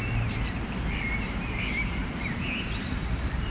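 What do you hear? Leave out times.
Small birds chirping in short, scattered calls over a steady low rumble of outdoor background noise.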